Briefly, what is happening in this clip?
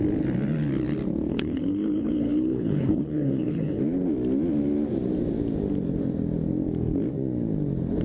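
Several motocross bike engines revving up and down over one another as the bikes race round the track, with a few short sharp clicks among them.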